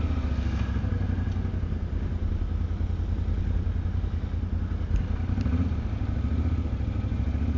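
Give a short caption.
Can-Am Outlander ATV engine running under way, its pitch rising and falling with the throttle.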